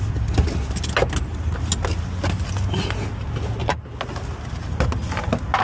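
Plastic door-sill trim panel of a minivan being pulled off by hand: scattered light clicks and rattles of the panel and its retaining clips, with a sharp snap about three and a half seconds in and another near the end as clips let go.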